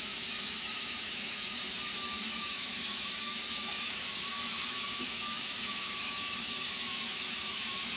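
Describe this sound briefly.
Steady shop machinery noise with a wavering whine.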